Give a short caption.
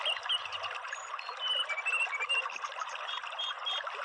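Songbird chirps and short whistled phrases repeating over a steady rushing hiss, like running water, in a bird-lure recording.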